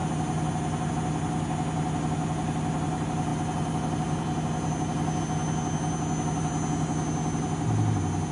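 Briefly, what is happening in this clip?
Candy front-loading washing machine in its spin cycle, drum and motor running at a steady speed with an even hum and whine.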